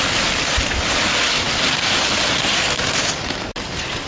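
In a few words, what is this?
leaves rustling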